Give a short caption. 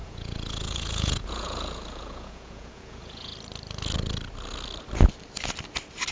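Domestic tabby cat purring close to the microphone, the steady rumble swelling and fading with each breath.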